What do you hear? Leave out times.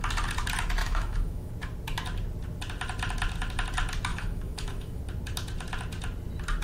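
Typing on a computer keyboard.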